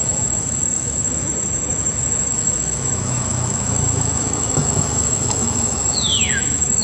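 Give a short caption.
Steady high-pitched insect drone.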